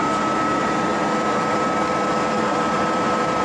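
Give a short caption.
Okuma LB 200 CNC lathe switched on, humming steadily with several steady whining tones over a hiss.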